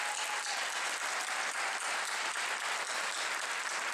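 A hall full of people applauding steadily, with many overlapping claps.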